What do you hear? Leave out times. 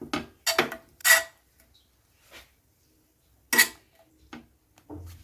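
Spatula scraping and clinking on a flat tawa griddle while spreading butter, a series of short, separate strokes with pauses between.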